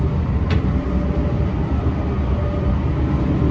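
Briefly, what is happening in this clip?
Running marine diesel machinery in a ship's engine room, dominated by a MaK medium-speed diesel engine.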